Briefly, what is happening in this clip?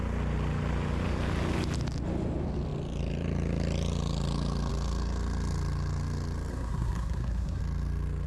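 Argo 750 HDI eight-wheel ATV engine running under load as the machine drives through deep snow, its pitch shifting up and down.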